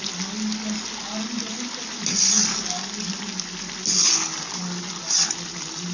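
Carrot halwa sizzling in a large aluminium pot as desi ghee is poured in and a metal ladle stirs and scrapes through it, with three short, louder scrapes in the middle and near the end over a steady low hum.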